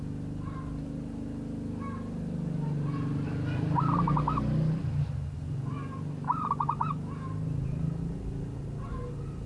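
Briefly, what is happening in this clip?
Zebra dove cooing.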